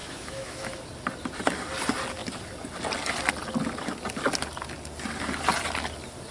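Long plastic spoon stirring a wet, gritty slurry of crushed ore in a plastic bucket: irregular scrapes and clicks as it drags through the mix.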